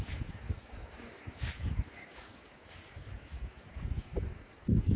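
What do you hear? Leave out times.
Steady high-pitched chorus of insects, unbroken throughout.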